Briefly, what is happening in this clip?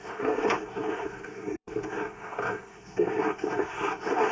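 Sewer inspection camera's push cable being fed off its reel and down the pipe.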